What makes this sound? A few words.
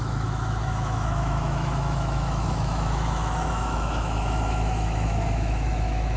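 boat engine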